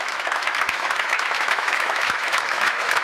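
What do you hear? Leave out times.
Concert audience applauding, a dense patter of many hands clapping that grows a little louder.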